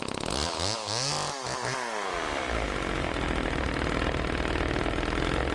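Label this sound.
chainsaw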